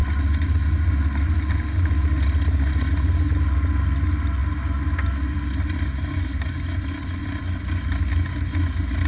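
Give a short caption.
Golf cart driving along a paved road, heard from a camera mounted on the cart: a heavy, steady low rumble of wind on the microphone and the moving cart, with a faint steady whine from the cart's drive.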